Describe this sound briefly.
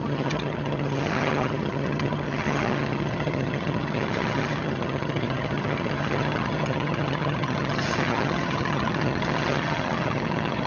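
A boat engine running steadily: an even, unbroken drone with a steady hum.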